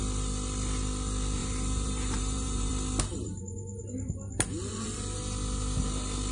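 Small DC motor running steadily on a 12 V transformer adaptor. About three seconds in its rocker switch clicks off and the motor winds down. It is switched on again a little over a second later, spins up to speed, and is switched off once more near the end.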